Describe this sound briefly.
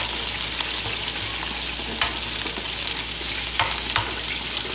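Sliced onions and peppers sizzling in oil in a skillet, a steady hiss, while a metal spoon stirs them, clicking sharply against the pan a few times.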